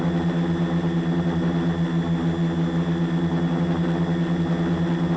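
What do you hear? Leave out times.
Quadcopter's four Multistar 2212 920kv brushless motors spinning 10x4.5 propellers in flight, a loud steady drone with a strong hum, heard from a camera mounted on the frame.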